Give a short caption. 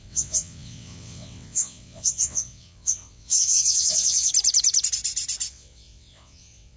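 Caged sunbird singing in full voice.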